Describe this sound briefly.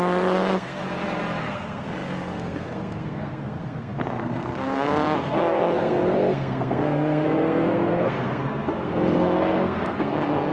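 Subaru Legacy RS Group A rally car's 2.0-litre turbocharged flat-four boxer engine pulling hard, its revs rising in repeated climbs and dropping back at gear changes and lift-offs.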